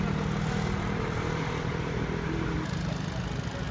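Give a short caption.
Road traffic and car engines running, in several segments that change abruptly.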